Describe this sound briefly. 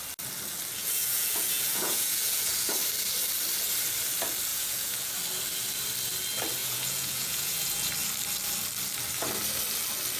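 Onions and spice powder sizzling in hot oil in an aluminium pot, stirred with a wooden spatula that knocks and scrapes against the pot now and then.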